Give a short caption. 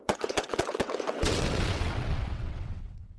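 Gunfire.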